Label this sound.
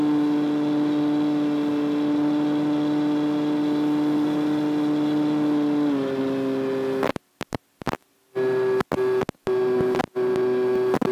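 electric motor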